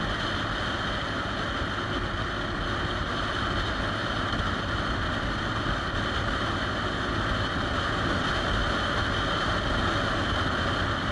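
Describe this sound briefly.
Steady wind rush and road noise from a 2013 Triumph Rocket 3 Touring riding at an even cruising speed, with its three-cylinder engine running underneath. The wind is on a handlebar-mounted microphone.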